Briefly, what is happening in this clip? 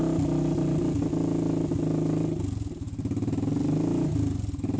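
A few faint clicks.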